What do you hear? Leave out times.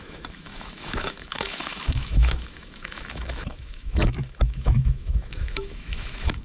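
Ice axes and crampon points striking thin waterfall ice.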